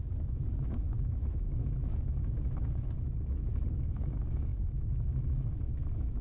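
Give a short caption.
Off-road vehicle driving on a sandy, gravelly dirt track: a steady low rumble of engine and tyres, with scattered small knocks and rattles.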